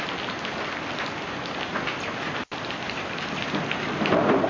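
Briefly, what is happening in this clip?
Steady rain falling on rainforest foliage and a corrugated metal roof, a dense hiss of countless drops.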